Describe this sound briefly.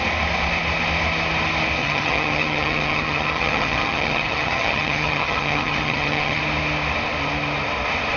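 Sport motorcycle under way with a strong rush of wind noise.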